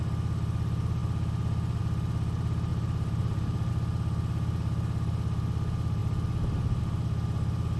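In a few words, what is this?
motorcycle engine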